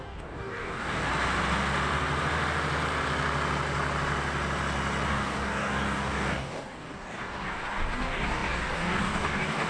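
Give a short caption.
Volvo FM heavy truck's diesel engine running as it hauls a heavy load.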